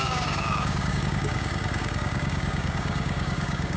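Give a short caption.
V-twin motorcycle engine kick-started.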